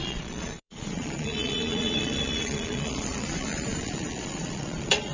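Steady roadside traffic noise from passing vehicles. It breaks off briefly about a second in, and a couple of sharp clicks come near the end.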